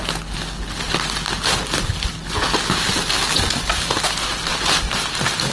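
Plastic packaging crinkling and crackling as a parcel bag and its wrapping are pulled open by hand, a steady run of small irregular crackles.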